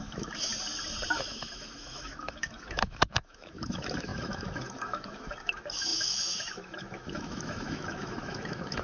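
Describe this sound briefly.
A scuba diver breathing underwater through a regulator.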